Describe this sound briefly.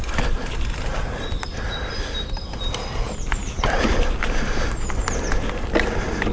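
Mountain bike ridden along a dirt forest trail: tyre noise on the dirt with the frame and chain rattling, and birds chirping now and then.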